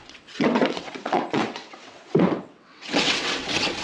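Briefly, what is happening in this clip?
Unpacking a boxed camp stove: cardboard flaps and packing pieces rustling and scraping, the box and stove thunking on a wooden table, and a plastic bag crinkling as it is pulled off. The handling noises come in irregular bursts.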